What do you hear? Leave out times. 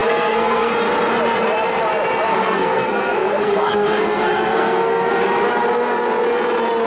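A pack of micro modified dirt race cars running at racing speed on the oval. Several engines overlap, their pitch rising and falling in waves as the cars go down the straights and back off into the turns.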